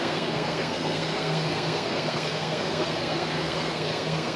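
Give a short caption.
Steady background drone: a constant low mechanical hum under an even hiss, like ventilation machinery.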